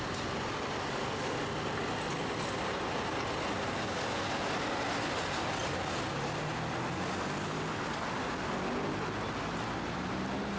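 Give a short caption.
Sarajevo tram running along its line, its motor hum rising in steps as it picks up speed, over the steady noise of the wheels on the rails.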